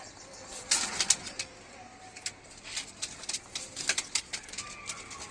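Domestic pigeons cooing, with a loud burst of wing flapping about half a second in and scattered flaps and scuffles on the perch after it.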